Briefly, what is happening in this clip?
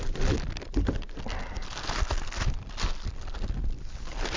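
Plastic packaging bag crinkling and rustling as a battery box is unpacked from it and from its cardboard box, in irregular bursts of handling noise.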